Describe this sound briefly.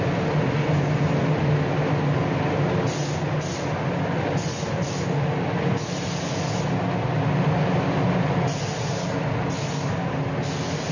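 Gravity-feed spray gun hissing in repeated bursts as its trigger is pulled and released, spraying paint. Under the hiss runs a steady low mechanical drone.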